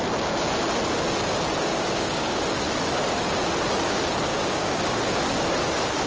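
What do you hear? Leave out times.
Steady rushing wind noise of airflow over a camera mounted on an electric E-flite Sukhoi RC airplane in flight, an even roar with no clear motor tone showing through.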